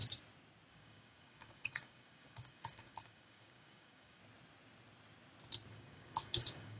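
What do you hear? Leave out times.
Computer keyboard typing.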